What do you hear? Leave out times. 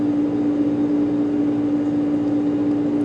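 Steady electrical appliance hum: one constant tone over a faint hiss.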